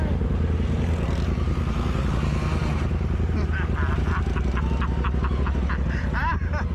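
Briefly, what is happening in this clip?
Dirt bike and side-by-side engines idling steadily.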